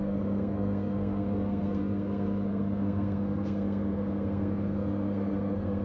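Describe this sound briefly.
Microwave oven running: a steady hum over an even whir, unchanging throughout.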